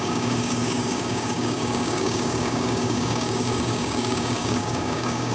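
Drill press running with a steady hum as a 4 mm bit is worked by hand into a 3D-printed plastic extruder part to widen a bolt hole.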